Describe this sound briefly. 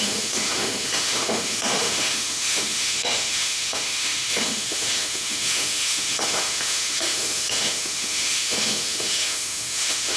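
Boiled peas and mushrooms frying in oily masala in a metal kadhai, sizzling steadily, while a metal spatula stirs them continuously, scraping and clicking against the pan many times.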